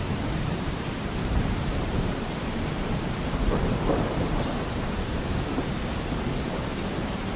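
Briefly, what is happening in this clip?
Steady rain.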